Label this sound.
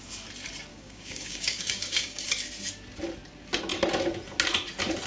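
scrubbing brush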